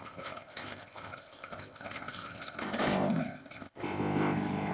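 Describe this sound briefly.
Diesel engines of a tractor and a backhoe loader running at work.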